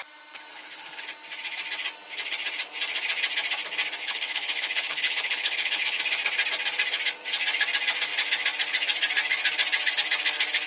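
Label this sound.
saw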